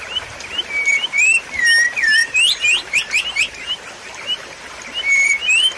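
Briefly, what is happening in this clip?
Water trickling over rocks as a steady hiss.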